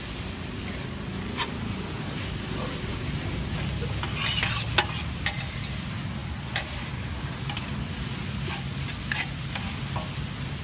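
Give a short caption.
Noodles stir-frying in a wide metal pan: steady sizzling.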